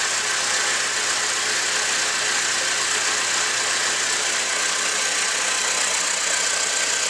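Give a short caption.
Perkins 1104D four-cylinder diesel engine running steadily after an overhaul, fitted with a replacement Bosch fuel-injection pump.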